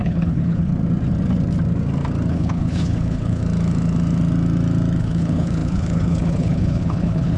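Boat's petrol outboard motor running steadily at an even low pitch, with a few light knocks about half a second and three seconds in.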